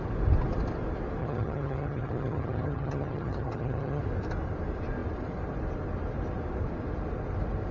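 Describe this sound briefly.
Steady cockpit noise of an Embraer E175 taxiing on the ground: a low rumble with hiss from the aircraft rolling and its systems running.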